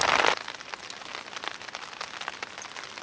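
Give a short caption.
Meat sizzling on a small tabletop gas grill, with scattered crackles and pops. Later a steady hiss cuts off abruptly, leaving the fainter crackle of a wood fire burning down to embers.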